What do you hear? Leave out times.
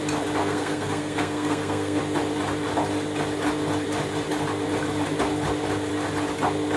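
Candy front-loading washing machine running its drum at a steady speed with the laundry held out against the drum wall: a steady motor whine with a dense patter of small clicks and swishing.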